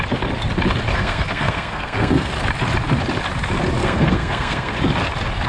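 A vehicle driving across rough pasture, towing a drag of chain-link fence weighted with a wooden pallet that scrapes and rattles over the ground, a steady rumbling noise.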